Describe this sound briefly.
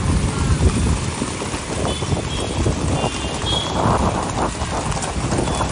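Motorcycle and traffic engines running alongside a group of horses trotting on a paved road, their hooves clopping irregularly, with a few short high tones.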